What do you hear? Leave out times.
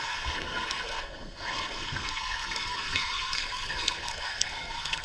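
Spinning reel being cranked fast, its gears whirring steadily as a big hair jig is retrieved.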